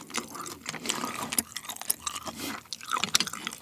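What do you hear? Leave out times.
Close-miked wet chewing and mouth sounds of a person eating kimchi stew with pork belly, many small clicks and crackles running on without pause.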